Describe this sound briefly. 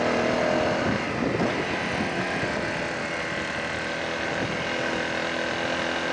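Honda CRF250L's single-cylinder four-stroke engine running under way, its revs rising and falling several times with the throttle, over a steady rush of wind and tyre noise.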